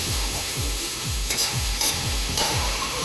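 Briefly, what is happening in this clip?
Fish balls and onions stir-frying in a wok: a steady sizzle with a metal spatula scraping and clacking against the pan.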